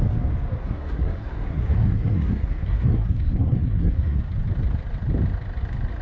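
Street traffic: cars driving past on a town road, a steady low rumble.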